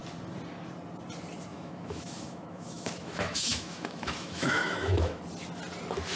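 A few soft scuffs and knocks of movement at close range, in two clusters about three and four and a half seconds in.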